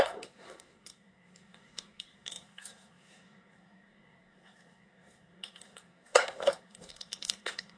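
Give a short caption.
Paint markers and paper being handled: sharp clicks of caps coming off and snapping on and markers set down, with short rustles of paper.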